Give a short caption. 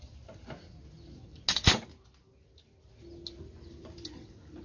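Aluminium beer can pulled open.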